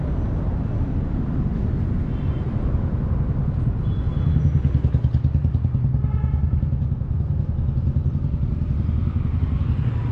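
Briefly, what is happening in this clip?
Road traffic: motorbikes and cars running along a city street, steady and loud, with a few faint short high tones.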